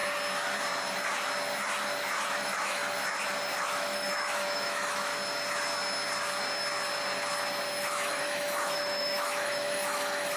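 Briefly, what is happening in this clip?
Vacuum cleaner running with a steady motor whine while its nozzle is worked over a cat's fur.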